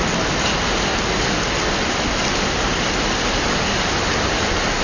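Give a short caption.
Steady rain falling on wet ground, an even hiss of drops with no change in strength.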